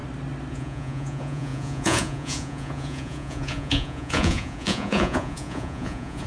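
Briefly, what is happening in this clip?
Scattered clicks and knocks as the lid is fitted onto a Vitamix blender container.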